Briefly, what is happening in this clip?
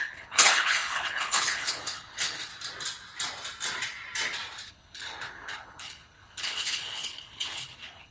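Marbles running through a GraviTrax plastic marble run: stretches of rolling rattle along the rails, broken by many sharp clicks and clacks as marbles drop and strike the pieces.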